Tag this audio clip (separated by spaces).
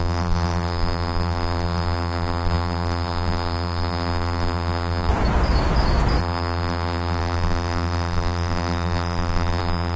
ambience ambient background-sound birds branches calm forrest leaves recording sound sounds soundscape